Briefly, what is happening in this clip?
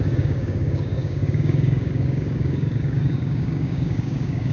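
Motor vehicle engine noise: a steady low rumble that swells as a vehicle passes.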